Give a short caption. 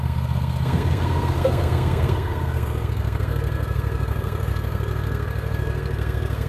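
Wood-Mizer LT40 sawmill's engine running steadily at idle.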